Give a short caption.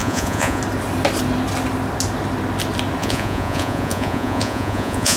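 Gloved hands handling a plastic-wrapped Blu-ray case, with small clicks and rustles.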